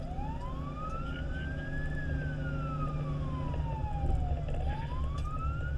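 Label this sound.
siren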